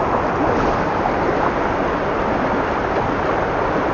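A shallow, rocky creek rushing steadily over a riffle: an even, unbroken rush of flowing water.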